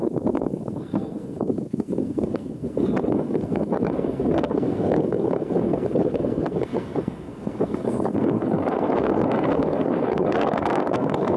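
Strong wind buffeting the microphone in rough gusts, dipping briefly about seven and a half seconds in and then blowing louder and steadier.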